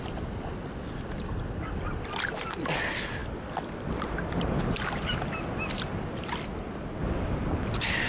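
Wind rumbling on the microphone over sloshing lagoon water, with a louder splash about two and a half seconds in and another near the end.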